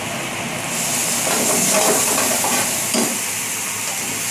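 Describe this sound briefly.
Stir-frying in an iron frying pan.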